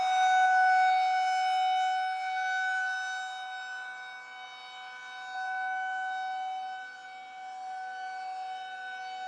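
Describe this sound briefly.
Federal Signal 2001-130 rotating outdoor warning siren sounding a steady, unwavering tone for a tornado drill, the sound swelling and fading slowly as the horn turns.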